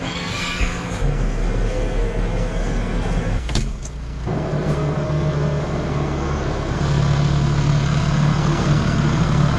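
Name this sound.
tractor engine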